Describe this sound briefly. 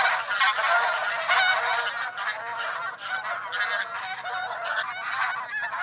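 A flock of white domestic geese honking, many calls overlapping without a break.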